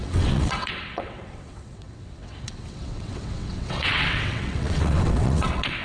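Snooker cue striking the cue ball and balls clicking together in two shots: a few sharp clicks just under a second in, and more near six seconds, each with the low rumble of balls rolling on the cloth.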